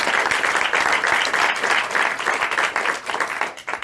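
A crowd applauding, many hands clapping in a dense, even clatter that dies away near the end.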